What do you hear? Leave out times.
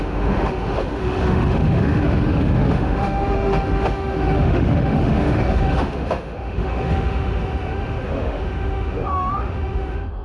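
České dráhy class 680 Pendolino electric train running close past at speed: a loud rumble of wheels on rail.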